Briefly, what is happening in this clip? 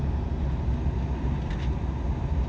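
Steady cabin noise inside a CRJ900 regional jet: airflow and its two rear-mounted GE CF34 turbofans, a deep even rumble with a faint steady whine.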